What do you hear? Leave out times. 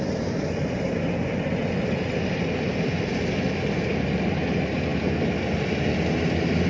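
Kubota DC-105X combine harvester's diesel engine running steadily while it harvests rice, a constant unbroken drone.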